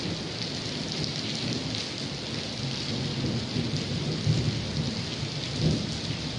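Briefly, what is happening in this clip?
Steady rain hissing down.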